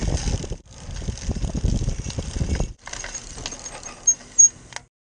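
Wind buffeting a camera microphone over rumble and clatter from a recumbent trike rolling along a road, cut off abruptly twice by edits and then stopping dead into silence near the end.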